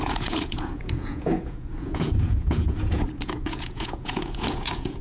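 Foil trading-card pack wrapper crinkling as it is peeled open and handled, heard as soft, scattered crackles and ticks.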